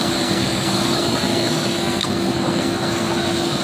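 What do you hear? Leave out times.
JCB 3DX backhoe loader's diesel engine running steadily under load while the backhoe arm digs, with a few sharp knocks scattered through it.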